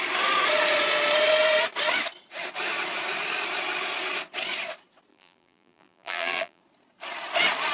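Cordless drill running in short runs, boring a twist bit into a wooden chair leg to cut half-depth counterbore holes for screw heads. There are three main runs with a pause of a couple of seconds past the middle, broken by one brief blip.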